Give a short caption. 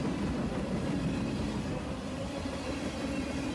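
Loaded freight cars of a fast Norfolk Southern freight train rolling past: a steady, loud rumble of steel wheels on rail with rapid clickety-clack over the joints.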